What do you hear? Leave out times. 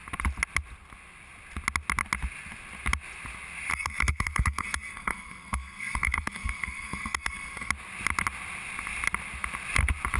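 Mountain bike rattling and clattering down a rough dirt trail at speed, with frequent sharp knocks as it hits bumps and roots, over a rumble of wind buffeting the microphone.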